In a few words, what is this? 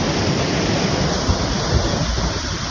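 rain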